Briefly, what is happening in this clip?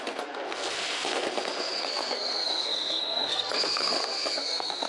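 Fireworks display: dense crackling and popping from bursting shells, with repeated high whistles that slide down in pitch.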